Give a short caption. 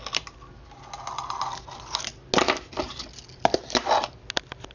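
Fingerboard skated by hand on a small box ledge with a rail: short runs of the little wheels rolling and scraping, broken up by many sharp clacks of the board hitting and landing on the box and table.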